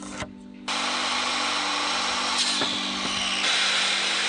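Cordless circular saw starting up about a second in and cutting through a wooden plank, a loud steady saw noise that holds to the end.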